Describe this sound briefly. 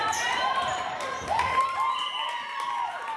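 Many young girls' voices shouting and cheering together, breaking out suddenly a moment in during a volleyball rally, with a few sharp slaps of ball contacts or hand claps.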